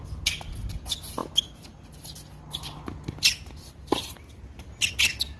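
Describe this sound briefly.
Tennis rally on an outdoor hard court: sharp strikes of racket strings on the ball and ball bounces, a dozen or so cracks spread irregularly, mixed with brief squeaks of sneakers on the court surface.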